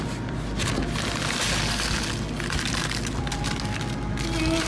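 Clear plastic bag crinkling and rustling as a piece of chicken is worked around inside it in a coating of crushed Cool Ranch Doritos and breadcrumbs.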